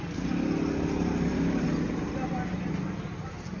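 A motor vehicle's engine running steadily close by, fading out shortly before the end.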